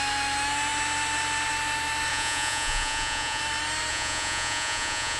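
Milwaukee cordless drill with a 9/64-inch bit running steadily, drilling a pilot hole through an aluminium roof-rack plate. Its motor whine holds one pitch, rising slightly at the start and again about four seconds in.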